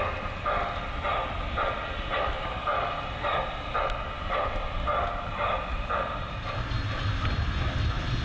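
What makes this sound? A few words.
model train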